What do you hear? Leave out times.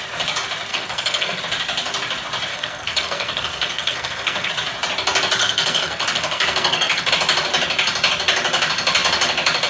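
Homemade magnet engine spinning fast: its crankshaft, arms and small electric motors make a steady, dense clatter of rapid clicks.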